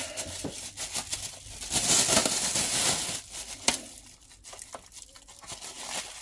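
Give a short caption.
Clear plastic bag crinkling and rustling as thin plastic panels are slid out of it, with a few light clicks.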